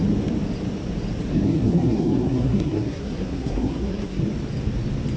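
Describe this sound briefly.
Thunder rumbling low and deep in long rolling waves.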